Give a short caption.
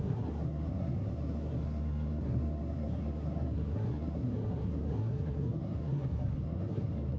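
Outboard-powered motorboats running hard through rough inlet waves: steady low engine drone under the hiss of spray and wind on the microphone, changing at cuts between boats.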